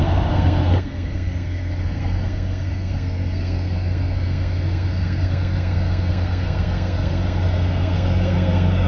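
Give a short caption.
Caterpillar 140M motor grader's diesel engine running with a steady low drone.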